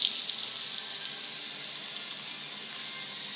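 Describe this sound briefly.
Chip spreader for plant pots and trays running: a steady, even rushing noise of the machine and of wood chips pouring onto a tray.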